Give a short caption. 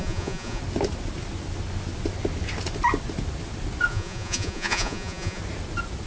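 Puppies scuffling on a wooden floor: faint, irregular clicks and taps of claws and paws, with a few short, high squeaks from a puppy.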